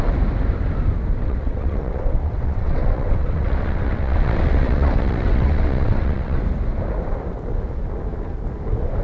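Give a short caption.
Wind rushing over the microphone of a camera on a paraglider in flight.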